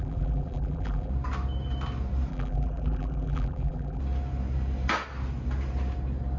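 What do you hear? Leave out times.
A long metal bar hung from a single point on an electric balancer knocks and clanks as it tips.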